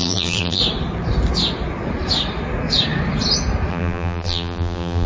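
Small garden birds chirping: short, high, downward-sliding notes every second or so, over a low steady background rumble.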